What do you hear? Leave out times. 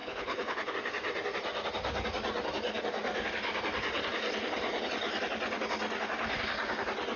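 Narrow-gauge steam locomotive Lyd, a 2-6-2 tank engine, working a passenger train with chuffing in a quick, even rhythm.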